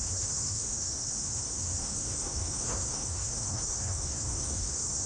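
Steady, high-pitched chorus of insects, unbroken throughout, over a faint low hum.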